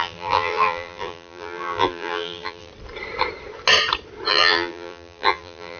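Metal spoon clinking and scraping against a plate while scooping rice and vegetables, in a handful of sharp clinks, with a louder cluster about three and a half seconds in.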